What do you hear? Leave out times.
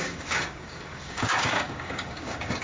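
Handling noises around a metal-topped table.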